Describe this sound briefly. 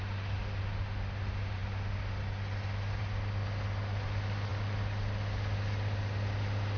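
Tractor diesel engines working in a field.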